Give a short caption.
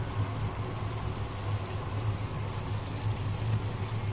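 Taro leaves simmering in coconut milk in a pot: a steady, soft bubbling over a low hum.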